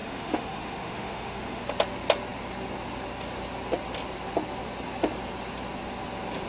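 Irregular light clicks and taps, about seven of them, over a steady background hiss; the sharpest comes about two seconds in.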